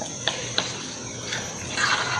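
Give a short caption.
A metal spoon stirring thin flour batter in a glass bowl: soft wet sloshing with scattered light clinks of the spoon against the glass.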